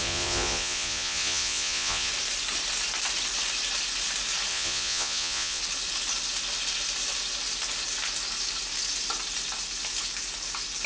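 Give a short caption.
Mackerel fillet frying in a pan, sizzling steadily.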